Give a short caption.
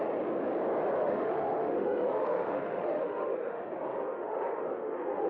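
Twin Klimov RD-33 turbofan engines of a MiG-29M OVT thrust-vectoring fighter jet, a loud, steady jet noise as the aircraft climbs away during a display manoeuvre.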